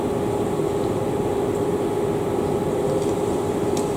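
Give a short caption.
Room tone: a steady fan hum with a constant low tone running under it.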